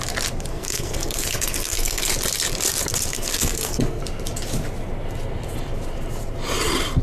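Crinkling and rustling of trading cards and plastic sleeves being handled and sorted, for about four seconds, with two light taps about two and a half and three and a half seconds in, then a shorter rustle near the end.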